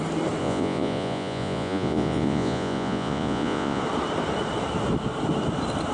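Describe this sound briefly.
Twelve-car South Western Railway Class 450 Desiro electric multiple unit running past, a steady, unbroken noise of wheels on rail.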